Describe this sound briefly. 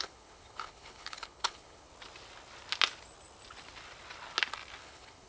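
Fresh leek tops being torn and snapped apart by hand and dropped onto a compost heap: irregular crisp snaps and crackles.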